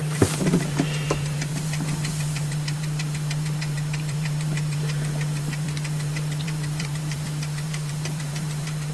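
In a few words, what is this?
hum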